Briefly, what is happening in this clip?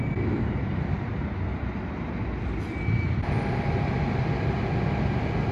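Outdoor city background noise.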